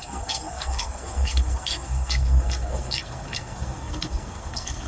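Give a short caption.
Close-miked chewing of a mouthful of rice and sardine.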